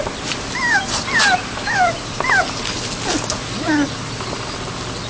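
Australian kelpie puppies whimpering: a run of short, high squeals that rise and fall, about two a second, dying away near the end.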